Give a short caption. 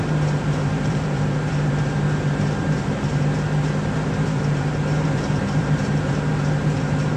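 John Deere 9996 cotton picker and a John Deere tractor running steadily at close range: an even, loud diesel-and-fan drone with a constant high whine above it.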